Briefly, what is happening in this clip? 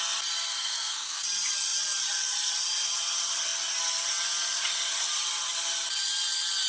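Makute jigsaw cutting a curve through a wooden board: the motor runs with a steady whine while the blade saws through the wood.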